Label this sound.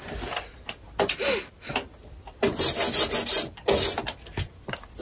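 ink brayer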